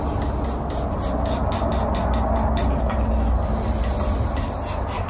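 Pencil scratching on a wooden board in short repeated strokes while marking out a part, faint, over a steady low hum.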